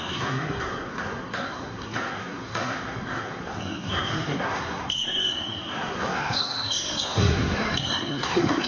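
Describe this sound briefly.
Table tennis rallies: the ball clicks back and forth off the rackets and the table in quick, sharp hits.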